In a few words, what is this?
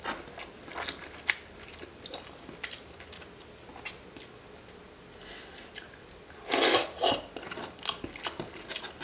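chewing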